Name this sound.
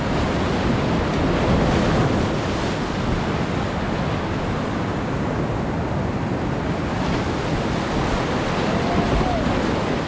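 river rapids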